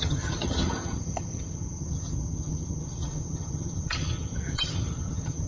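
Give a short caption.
Metal youth baseball bat hitting a pitched ball.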